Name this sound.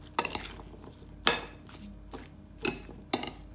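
spoon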